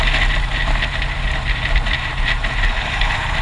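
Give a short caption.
Motorcycle riding along a road.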